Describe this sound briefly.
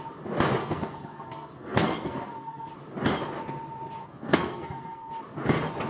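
Large air hammer forging a red-hot iron bar.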